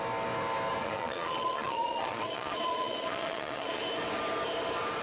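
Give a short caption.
A live noise-rock duo: heavily distorted electric guitar noise and amplifier feedback with drums, a dense, loud wall of sound. Held whining tones run through it.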